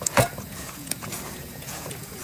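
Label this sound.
lantern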